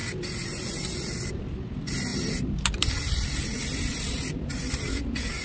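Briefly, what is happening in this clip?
Rust-Oleum 2X Ultra Cover aerosol spray-paint can hissing in long steady spurts as paint is sprayed.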